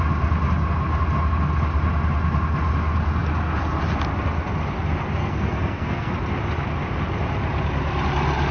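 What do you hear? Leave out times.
Large diesel engine of a horizontal wood grinder running steadily, with a steady low drone.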